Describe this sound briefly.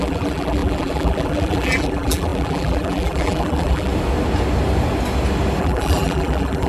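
Steady drone of running engine-room machinery.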